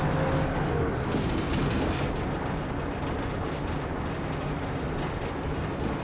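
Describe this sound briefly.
Cab interior of a LAZ-695T trolleybus under way.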